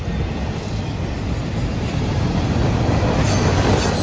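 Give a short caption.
Freight train boxcars rolling past close by.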